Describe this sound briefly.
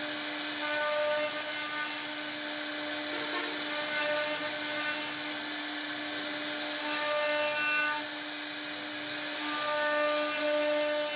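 CNC router spindle running with a steady whine while its bit carves a relief pattern into a wood panel.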